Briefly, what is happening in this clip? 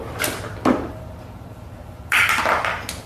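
Plastic building blocks clattering and knocking inside a plastic toy wagon as a toddler rummages in it.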